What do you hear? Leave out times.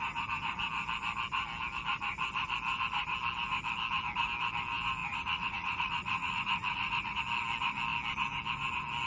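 A chorus of many frogs calling at once from a rain-filled puddle: a dense, steady mass of overlapping calls that goes on without a break.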